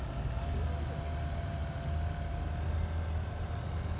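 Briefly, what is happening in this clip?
Steady low engine rumble.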